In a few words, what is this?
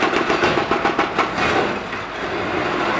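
hydraulic breaker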